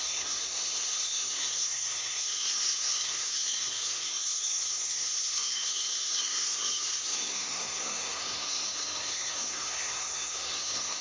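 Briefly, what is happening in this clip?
Table saw running and ripping boards into strips. Its high whine drops in pitch as each cut loads the blade and rises back when it is through, several times.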